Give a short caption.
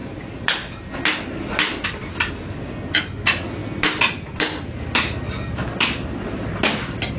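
Hand hammer striking repeatedly to seat the axe head onto its wooden handle.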